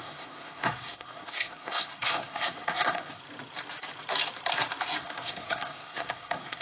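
Small screwdriver working the screw terminals of a control board as wires are fitted and tightened: a run of irregular light clicks and short scrapes.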